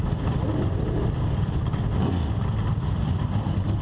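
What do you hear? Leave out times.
Bomber-class dirt track race car's engine heard from inside the cockpit.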